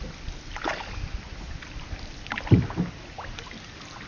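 Small boat being paddled through floodwater: a few paddle splashes over a steady wash of water noise.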